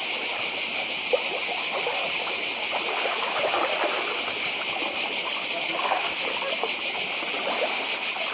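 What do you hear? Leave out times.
A dense chorus of cicadas buzzing steadily at a high pitch, with a fine rapid pulsing. Beneath it, small waves lap faintly against the stones of the shore.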